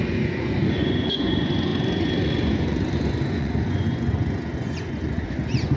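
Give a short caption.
A motorcycle engine running on the street, over general traffic noise.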